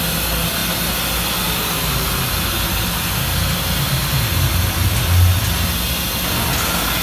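Haas VF2SS vertical machining center with its Z-axis being jogged: a steady low machine hum over a high hiss, with one louder low thump about five seconds in.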